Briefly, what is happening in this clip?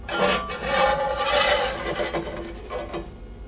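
A metal spatula and a knife scraping and clicking against a cast-iron skillet as a corn tortilla is lifted and flipped. A couple of clicks.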